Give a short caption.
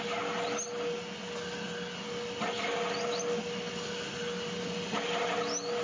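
Drill press running with a steady motor hum as the bit is peck-drilled down through a thumb slug set in a bowling ball.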